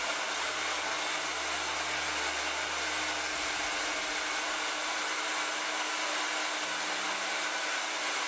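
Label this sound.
hair dryer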